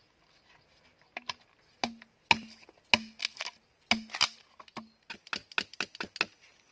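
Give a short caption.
A knife working green bamboo.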